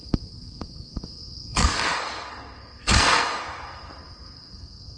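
Two shotgun shots about a second and a quarter apart, the second one louder. Each trails off in a long echo through the woods, over a steady high buzz of insects.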